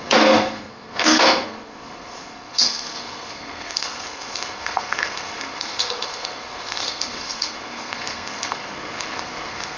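Small irregular metallic clicks and ticks as needle-nose pliers grip and bend steel wire against an aluminium soda can bottom. Two louder handling noises come about a second apart near the start, then a sharp click.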